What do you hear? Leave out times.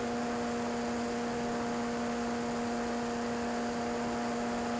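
Multiplex Cularis electric motor glider's brushless motor and propeller running at steady power in a climb, a steady whine heard from on board over rushing air.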